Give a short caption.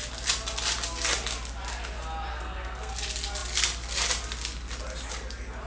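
Plastic wrapper of a Panini Donruss Optic basketball card pack crinkling and rustling in the hands as it is torn open. Cards are handled and shuffled between the crinkles, which come irregularly throughout.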